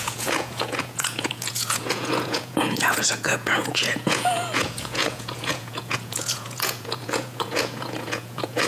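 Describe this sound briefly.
Close-miked chewing and crunching of a grilled hot pepper cheese sub with kettle-style potato chips inside: irregular crisp crunches and wet mouth clicks.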